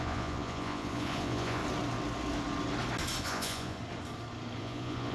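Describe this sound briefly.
ProMax garage door opener motor running steadily with a hum as it drives the sectional door along its track, working again on a newly replaced motor start capacitor.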